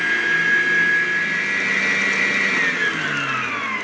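Electric stand mixer running with its flat beater turning through a bowl of slime mixture: a steady motor whine that falls in pitch from about three seconds in as the mixer is switched off and winds down.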